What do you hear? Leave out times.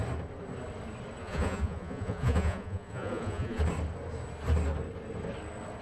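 ABB industrial robot arm moving rapidly between paint cups and paper.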